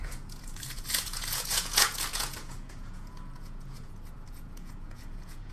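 Trading cards being handled and sorted into stacks, a papery rustling and scraping that is strongest in a few bursts between about a half and two seconds in, then fainter.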